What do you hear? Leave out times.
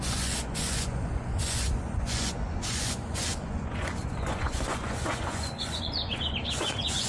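Air-powered paint spray gun hissing in many short bursts as the trigger is pulled and released, laying paint onto a steel mower deck. Under it, a steady low rumble of wind on the microphone.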